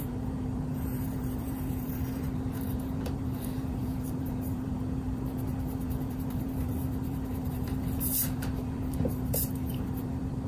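Pencil scratching and a rubber eraser rubbing on paper, faint under a steady low electrical hum, with two short sharp rustles of the paper near the end as a hand sweeps across it.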